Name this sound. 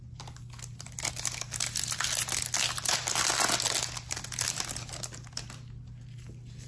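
card pack wrapper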